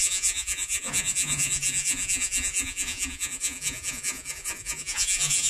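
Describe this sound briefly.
Hand file worked back and forth over a stem clamped in a lathe chuck that is not running.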